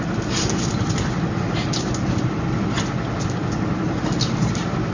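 Small dogs' claws clicking and skittering irregularly on a tile floor as they dart and spin about.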